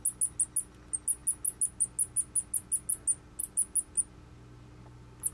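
A mouse squeaking: a rapid series of short, very high-pitched squeaks, about five a second, that stops about four seconds in, with two more squeaks near the end.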